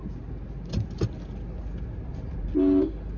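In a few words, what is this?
car horn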